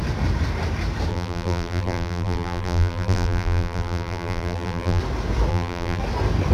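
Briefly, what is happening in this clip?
Passenger train coach running at speed: a steady rumble of the wheels on the track, with clickety-clack over the rail joints.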